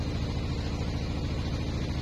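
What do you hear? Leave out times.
Motorboat engine running steadily at an even speed, a constant low drone that does not change.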